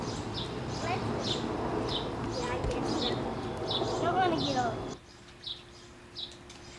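A small bird chirping over and over, one short high chirp roughly every half to three-quarters of a second, over faint voices and a steady background noise that drops away suddenly about five seconds in.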